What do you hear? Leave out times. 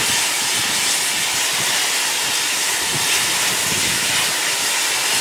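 Steam locomotive No.85 Merlin, a GNR(I) three-cylinder compound 4-4-0, hissing steam steadily while standing at the platform.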